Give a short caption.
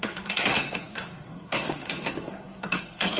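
Steel spanner clicking and clinking irregularly against the brass quick-coupling nuts on a fridge's refrigerant lines as they are worked loose, with many short sharp metal clicks.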